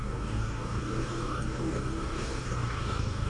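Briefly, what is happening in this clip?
Motorcycle engine running steadily while being ridden.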